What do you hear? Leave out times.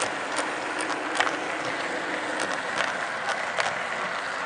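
OO gauge model diesel locomotive and coaches running on the track: a steady motor whirr with many sharp wheel clicks over the rail joints.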